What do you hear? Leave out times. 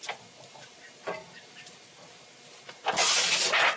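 Galvanized sheet steel being handled and folded on a hand-operated sheet-metal bending brake.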